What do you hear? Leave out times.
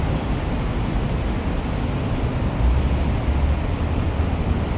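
Steady wash of road traffic from a multi-lane highway junction: tyre noise and engines of passing cars and vans.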